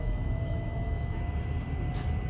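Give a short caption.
Electric commuter train heard from inside the passenger car as it pulls away from a station.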